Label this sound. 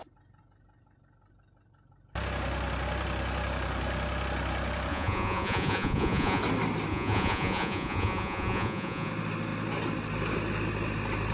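truck engine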